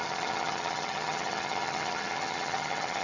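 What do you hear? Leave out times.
Horizontally opposed twin-cylinder model steam engine, built from two Mamod SE3 engines, running on steam at a steady speed.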